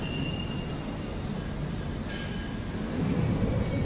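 Angle roll forming machine running: chain-driven roller stations and gearbox motors turning as metal strip passes through. A steady mechanical rumble with thin high squealing tones, and a brief brighter squeal a little over two seconds in.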